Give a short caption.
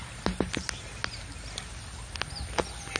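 Outdoor ambience with birds calling.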